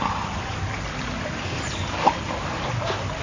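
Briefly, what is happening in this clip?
Chopsticks tearing and lifting pieces of a pan-fried omelet from a frying pan.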